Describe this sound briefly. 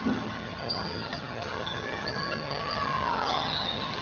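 Basketball being dribbled on a hardwood court, sharp bounces echoing in a large gym.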